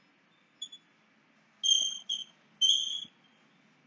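Chalk squeaking on a blackboard while writing: a few short, high-pitched squeals of uneven length, with faint taps of the chalk between them.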